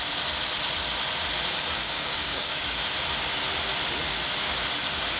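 1980 Chevrolet small-block 5-litre V8 idling steadily with a low throb, breathing through a catalytic converter and a baffled silencer. It runs quiet, calm and civilised.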